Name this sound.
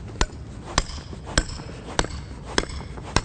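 hammer and chisel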